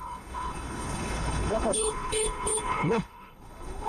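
A vehicle horn tooted three short times in quick succession about halfway through, over a steady low rumble.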